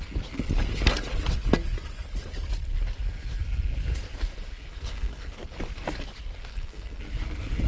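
Mountain bike riding fast down a rocky dirt trail: steady low wind rumble on the rider's camera microphone, with the tyres and bike rattling over rocks and a few sharper knocks.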